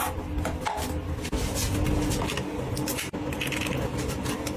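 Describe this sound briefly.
Clicks and taps of small items being handled, over a steady low hum.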